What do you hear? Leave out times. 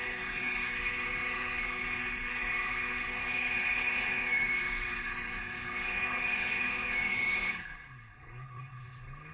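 Snowmobile engine running at high, steady revs while ploughing through deep powder.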